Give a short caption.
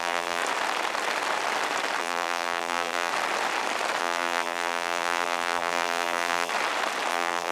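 Steady rushing hiss of rain and wind on a sailboat's canvas cockpit enclosure while under sail in a fresh breeze.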